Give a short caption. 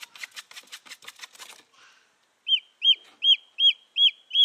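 Junglefowl chicks peeping.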